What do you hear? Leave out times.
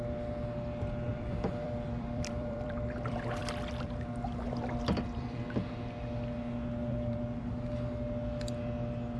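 A steady mechanical hum made of several held tones.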